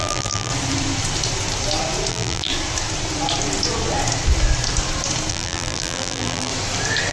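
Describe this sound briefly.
Breaded chicken pieces shallow-frying in oil in a pan: a steady sizzle with small crackles and pops, and a few sharper clicks.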